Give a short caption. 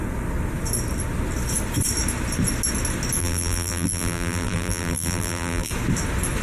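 A cat playing with a yarn toy on a rug.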